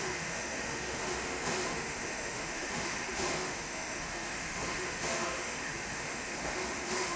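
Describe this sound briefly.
Sierra Railway No. 28, a Baldwin 2-8-0 steam locomotive, standing with steam hissing steadily.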